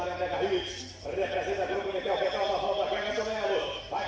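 A man's voice over the arena loudspeakers, with a short break about a second in, as horses gallop on the sand track chasing a bull.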